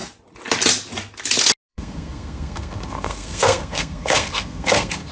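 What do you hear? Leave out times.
Slime being squeezed, kneaded and pressed by hand, giving runs of sticky clicks and small air-bubble pops.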